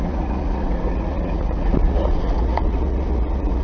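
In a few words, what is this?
diesel engine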